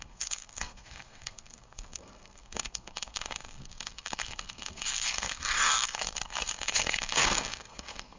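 Booster-pack wrapper crinkling and tearing as it is worked open by hand: many small crackles, a stretch of steady tearing, and one sharp, loud crackle near seven and a half seconds in.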